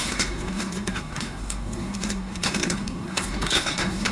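Thin metal plates of a Trangia Triangle pot stand clicking lightly against each other as they are slotted together by hand, a few scattered ticks with the sharpest about two and a half seconds in, over a faint steady hum.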